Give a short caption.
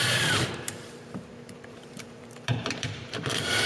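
Bosch 18V cordless driver spinning off a truck mirror's three mounting nuts: three short runs, each ending in a falling whine as the motor winds down, with clicks of the tool and nuts in between.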